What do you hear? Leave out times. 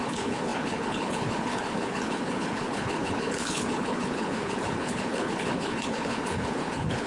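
Eating by hand from steel plates: soft scattered clicks and smacks of chewing and of fingers mixing rice against the plates, over a steady background hiss.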